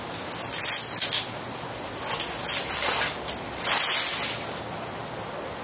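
A 1986 Hunter Original oil-bath ceiling fan running on high speed, a steady whoosh from the spinning blades. Several irregular bursts of rustling come about a half, two and a half and three and a half seconds in, louder than the fan.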